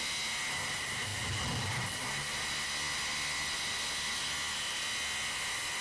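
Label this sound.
construction noise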